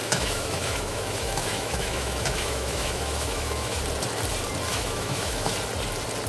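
Food sizzling as it browns in hot oil in a frying pan, a steady fry with a few sharp crackles.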